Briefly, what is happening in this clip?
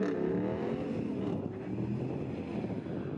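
The Ram 1500's 5.7-litre HEMI V8 revving up and down again and again as the truck spins donuts on snow.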